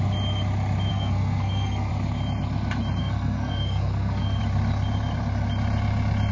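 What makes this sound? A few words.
reversing vehicle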